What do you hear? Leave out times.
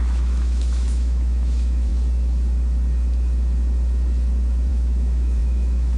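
A steady low hum that does not change.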